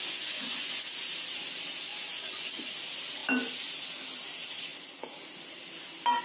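Sugar and water sizzling and hissing in a hot frying pan just after the water has gone in, the hiss dying away steadily as the syrup settles into a bubbling boil. Two sharp knocks come about three and a half and six seconds in.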